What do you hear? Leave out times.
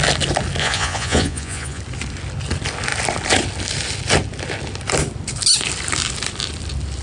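Hands kneading, stretching and squishing a large mass of glossy slime mixed with foam beads, making irregular sticky pops, crackles and squelches that come thick and fast in bursts.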